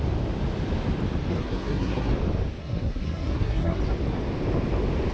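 Wind buffeting the microphone, a loud rumble, over the wash of ocean surf breaking along the beach. The rumble drops abruptly just before the end.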